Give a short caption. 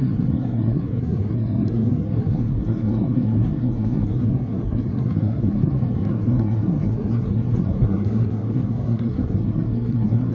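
Airbus A330-300 cabin noise in flight: a steady low rumble of the engines and airflow heard inside the passenger cabin, with a faint steady whine above it.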